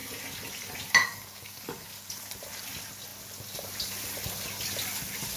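Chopped tomatoes and onions frying in oil in a nonstick kadai with a steady sizzle, as a spatula stirs them, knocking and scraping against the pan. A sharp knock comes about a second in, with lighter ticks after.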